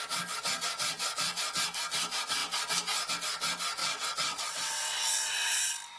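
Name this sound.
bench grinder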